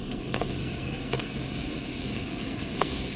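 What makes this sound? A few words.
sizzling meat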